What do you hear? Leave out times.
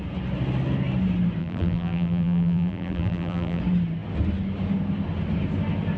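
Scania K310UB city bus under way, heard from inside the passenger cabin: its engine and drivetrain give a steady low drone that rises and falls a little in pitch, over road noise.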